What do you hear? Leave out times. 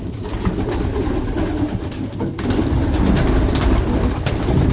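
Young racing pigeons cooing continuously inside a small loft, with occasional short sharp flutters of wings.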